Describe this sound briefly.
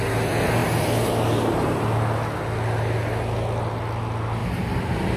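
Kawasaki Versys 650 parallel-twin motorcycle engine running at a steady cruise under wind and road noise.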